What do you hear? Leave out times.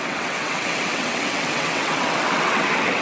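Small sea waves washing against shoreline rocks: a steady hiss of surf that swells and eases slowly.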